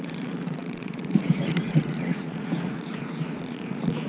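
Spinning reel being cranked, a fine fast whir in the first second or so, over small waves slapping irregularly against the side of a fiberglass boat.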